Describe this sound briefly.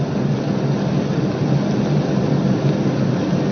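A rain sound recording played through an Amazon Echo Dot smart speaker.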